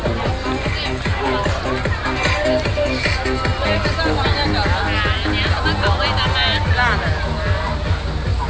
楊明夜市, Yangmei Dist. - night market
night market, vendors peddling